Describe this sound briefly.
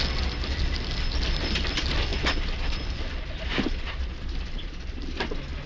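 Rally car heard from inside the cabin on a gravel stage: a steady, heavy engine and drivetrain rumble under loud road noise, with repeated sharp knocks of stones and gravel striking the underbody.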